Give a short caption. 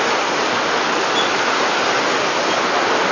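Steady rushing of the South Esk River running over the rocks in Cataract Gorge, an even, unbroken noise of fast water.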